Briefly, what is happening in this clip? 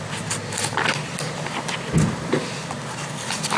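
Glossy pages of a thick product catalog being handled and turned, with crisp paper rustles and flicks several times over.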